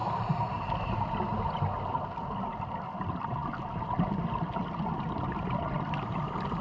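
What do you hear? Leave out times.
Underwater sound on a scuba dive: a steady muffled rumble with the gurgling of divers' exhaled regulator bubbles.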